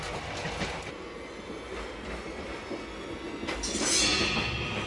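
Moving passenger train heard from inside the coach: a steady rumble of the running gear with sharp clacks of the wheels over rail joints, and a high hiss that sweeps down in pitch about four seconds in.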